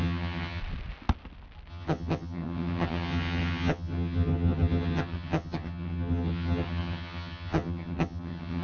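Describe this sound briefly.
Aerial fireworks display.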